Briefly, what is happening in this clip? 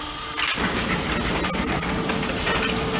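A 1996 Olimpia Chiodatrici T30 pallet nailing line running.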